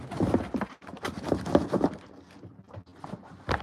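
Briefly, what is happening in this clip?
Cardboard box being handled: irregular knocks, scrapes and rustles as it is lifted and tipped to get the packed contents out.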